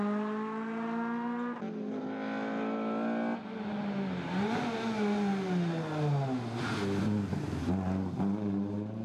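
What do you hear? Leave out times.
Rally hatchback's engine revving hard as it accelerates through the gears.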